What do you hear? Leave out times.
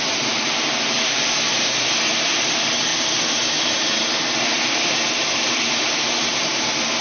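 Radial-arm granite slab polishing machine running: a steady hiss from the spinning polishing head grinding the wet stone, with a faint steady motor hum underneath.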